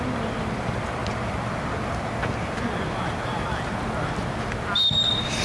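Referee's whistle: one high blast of about a second near the end, stopping play in a seven-a-side football match.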